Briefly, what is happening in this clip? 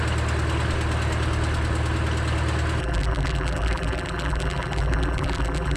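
John Deere 310SE backhoe's diesel engine idling steadily, an even low hum with no revving.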